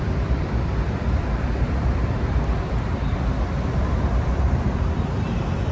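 City street traffic noise: a steady hum and rumble of cars on the road beside the sidewalk.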